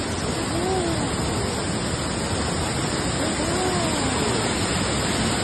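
Waterfall: a steady rush of whitewater pouring down over rocks.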